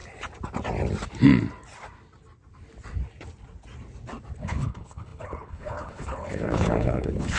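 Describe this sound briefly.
Wolfdogs in rough play: panting and vocal sounds.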